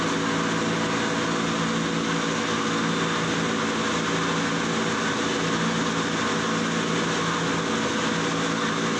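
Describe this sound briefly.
Small electric flour mill (cyclone atta chakki) running while grinding wheat into flour, its belt-driven motor making a steady hum over an even rush of grinding and airflow.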